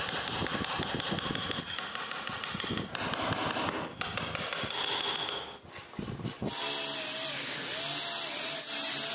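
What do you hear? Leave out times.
Woodcarving sounds.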